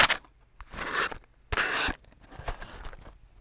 Sound effects > Objects / House appliances
A series of lighting a wooden match, whipping it or blowing it out, and quenching it into a small bowl of water. I included lighting a candle twice for good measure. This is the dry, no-reverb sound.